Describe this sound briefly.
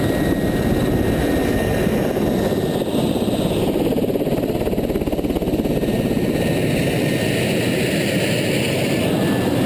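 Large military transport helicopter running on the ground with its rotor turning, a continuous loud rotor and engine din.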